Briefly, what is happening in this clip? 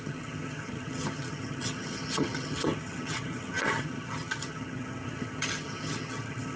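Large kitchen knife cutting down through a watermelon half, rind and flesh, and knocking on the cutting board: about eight sharp knocks at uneven intervals.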